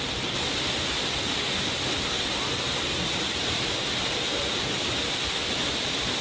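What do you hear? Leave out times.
Waterfall pouring steadily over a rock ledge into a shallow pool: an even, unbroken rush of falling water with a bright hiss and no other sounds.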